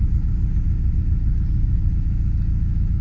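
Narrowboat engine running steadily under way at cruising speed, a constant low rumble.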